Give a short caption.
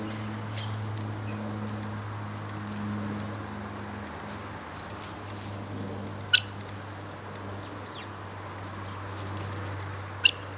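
Six short, sharp bird chirps at irregular intervals over a steady high-pitched insect buzz.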